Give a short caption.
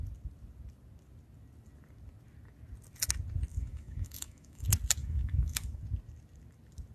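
Tabby cat chewing and crunching raw chicken bones.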